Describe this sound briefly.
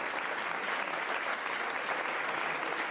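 Audience applauding steadily, a dense continuous clapping that does not let up.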